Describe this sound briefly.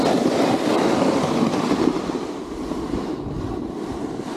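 Wind buffeting the action camera's microphone over the rushing scrape of edges sliding and carving on snow during a fast descent of a ski run.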